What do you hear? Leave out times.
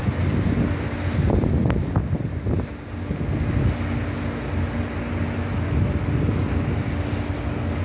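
Wind buffeting the microphone over the wash of the sea and a boat engine's steady low hum.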